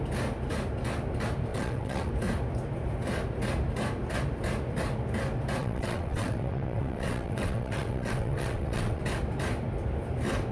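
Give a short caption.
Fresh coconut meat being scraped out of the shell on a stool-mounted coconut grater (kudkuran).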